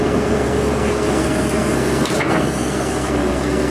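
Excavator's diesel engine running steadily under load as the bucket works through peat and fallen timber, with a brief knock about two and a half seconds in.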